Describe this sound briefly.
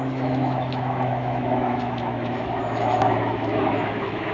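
A distant engine drones steadily, its pitch slowly falling, with faint footsteps on the trail.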